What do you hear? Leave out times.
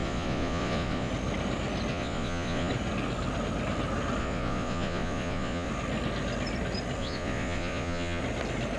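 WAGR 'A' class diesel locomotive running as it hauls a train of flat wagons along the line, a steady engine rumble and roar.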